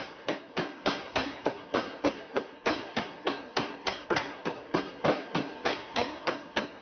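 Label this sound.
fireworks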